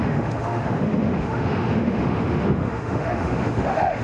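Indistinct voices of players and spectators at an outdoor sports ground, no words clear, over steady background noise with some wind on the microphone.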